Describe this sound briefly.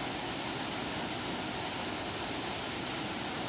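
Waterfall pouring onto boulders into its plunge pool: a steady, loud, unbroken rush of falling water.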